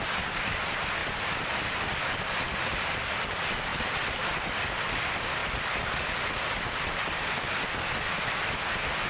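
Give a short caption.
Power loom fitted with a lappet attachment running, with other looms in the weaving shed around it: a loud, steady mechanical clatter.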